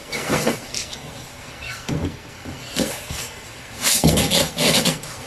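Cardboard box and its packing being handled while it is unpacked: scattered scrapes, knocks and rustles, with a louder spell of rustling about four seconds in.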